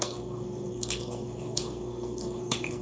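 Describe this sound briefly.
Close-up eating sounds: scattered wet smacks and clicks of chewing and of fingers working the food.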